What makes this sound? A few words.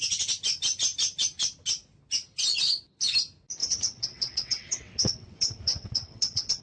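lovebird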